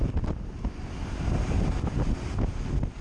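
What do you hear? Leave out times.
Wind buffeting the microphone on a mountain bike ridden fast in a racing pack: a loud, uneven rumble that comes and goes in gusts, with a hiss above it.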